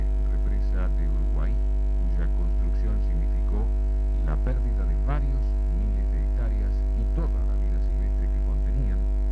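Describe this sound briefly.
A steady low hum with a stack of even overtones, unchanging throughout.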